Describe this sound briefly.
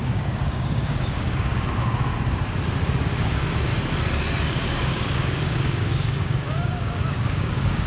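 Road traffic passing close by: motorcycle and car engines running, making a steady low hum with no clear breaks.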